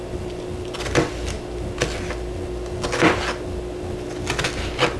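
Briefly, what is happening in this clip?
Chef's knife dicing red bell pepper on a plastic cutting board.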